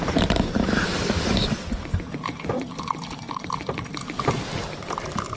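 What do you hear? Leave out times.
Liquid pouring from a stainless steel vacuum flask into a ceramic mug. A few knocks and handling thumps.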